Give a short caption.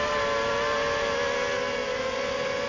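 Bullet 240R FPV racing quadcopter's motors and propellers whining in flight, heard close from its onboard camera. The pitch wavers up and down all the way through as the throttle changes.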